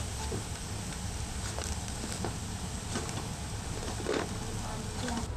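Light taps and scrapes of baked samosas being turned by hand on a steel plate, a few scattered, the loudest about four seconds in, over the steady low rumble of a gas burner.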